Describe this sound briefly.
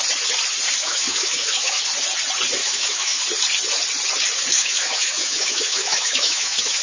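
Small waterfall: a thin curtain of water falling off a rock ledge into a shallow pool, splashing steadily. It is a high, even wash of sound dotted with many small drop splashes.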